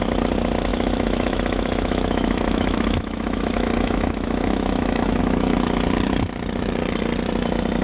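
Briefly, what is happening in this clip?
Pneumatic jackhammer chipping away the brick at a chimney top, with a loud rattling buzz.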